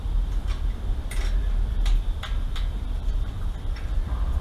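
Scattered light metallic clicks of an Allen (hex) key working on Allen bolts on a V8's intake manifold, about seven irregular ticks spread over a few seconds.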